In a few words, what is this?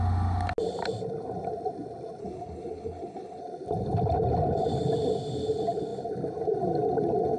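boat motor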